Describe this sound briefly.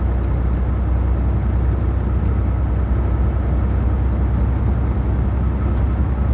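Steady low drone of a conventional truck's engine and road noise, heard from inside the cab while cruising at a constant speed.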